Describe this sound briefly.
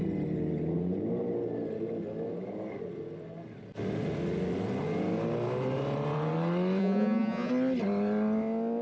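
2011 Suzuki GSX-R 750's inline-four engine pulling hard out of the pit lane.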